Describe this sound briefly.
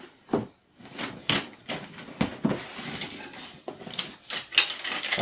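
A plastic bag rustling and crinkling in irregular bursts as hands rummage inside it.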